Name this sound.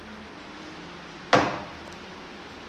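espresso machine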